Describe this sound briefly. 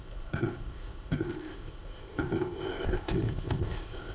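Knocks, clinks and scrapes of a large metal cooking pot and its lid being handled and filled with food, over a low rumble.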